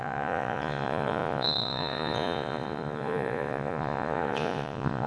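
Volleyball game in a large gym: many voices chattering and echoing around the hall, with short high squeaks of shoes on the hardwood floor and a sharp smack of the ball being hit near the end.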